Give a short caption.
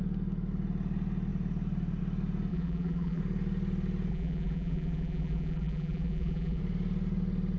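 Porsche 718 Cayman GT4's 4.0-litre naturally aspirated flat-six idling steadily through an Akrapovic link pipe and Evolution exhaust.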